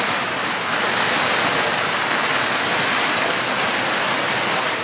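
Strings of firecrackers going off continuously, their many reports blending into a loud, steady, dense crackling.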